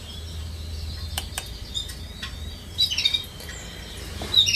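A pet bird chirping in short high calls, about three seconds in and again near the end, with quick falling notes. Before that, a few light clicks.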